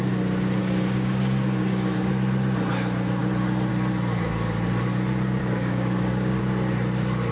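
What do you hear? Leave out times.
McLaren 650S Spider's twin-turbo V8 idling steadily through its newly fitted Fi Exhaust x Zacoe aftermarket exhaust.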